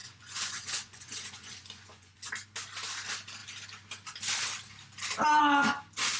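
Sheet of aluminium foil being handled and crumpled, giving irregular crinkling and rustling. A short vocal sound from a woman comes about five seconds in.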